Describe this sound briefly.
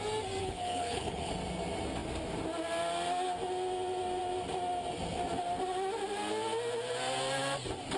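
Mazda 787B's four-rotor R26B Wankel rotary engine at racing speed, heard on board: a high, buzzing note climbing through each gear and dropping sharply at every shift, falling away a few times as the car slows and changes down.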